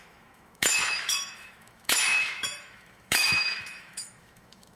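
Three .22 rifle hits from a custom Ruger 10/22 on steel silhouette targets, about a second and a quarter apart. Each is a sharp crack with a bright metallic ring that fades within about a second, and a lighter knock follows each about half a second later as the plates are knocked down.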